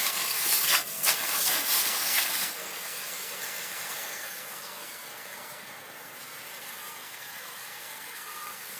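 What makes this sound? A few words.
vacuum cleaner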